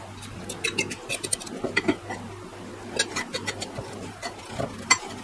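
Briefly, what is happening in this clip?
Scattered faint clicks and taps of a metal fork against ceramic bowls while a fish fillet is dipped in beaten egg and breadcrumbs, over a faint steady low hum.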